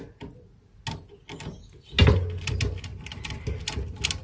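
Screwdriver turning the positive terminal screw on a small 12 V generator battery: light metallic clicks and scrapes. About two seconds in, a steady low hum comes in under the clicking.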